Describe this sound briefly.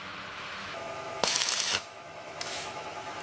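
Stick (arc) welding on steel plate.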